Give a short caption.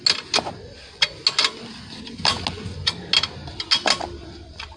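Metal parts and hand tools clinking and clicking irregularly as a tricycle's rear axle is fitted into its frame.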